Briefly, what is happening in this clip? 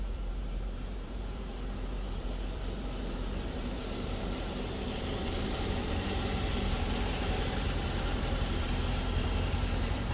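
The 2012 Dodge Charger SRT8 Super Bee's 6.4-litre HEMI V8 running steadily under a constant low rumble.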